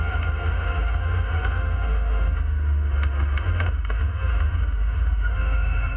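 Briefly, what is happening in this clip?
Yamaha YXZ1000R side-by-side's three-cylinder engine running under way, its revs rising and falling with the throttle, heard from inside the open cab.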